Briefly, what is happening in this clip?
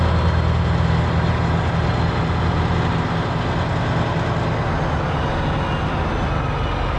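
A semi truck's diesel engine running as the truck drives.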